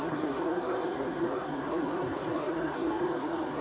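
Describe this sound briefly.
A 103 series electric train standing at the platform with a steady hum and one constant tone from its running equipment.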